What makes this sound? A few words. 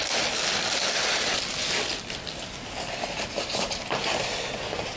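plastic bag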